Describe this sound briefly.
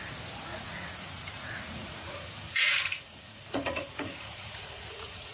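Kara boondi (fried gram-flour drops) sizzling steadily in hot oil as a perforated steel ladle scoops it out.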